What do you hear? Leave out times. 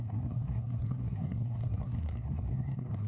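Steady, loud wind rumble on a GoPro camera's microphone on a bicycle moving at race speed in a bunch of road cyclists.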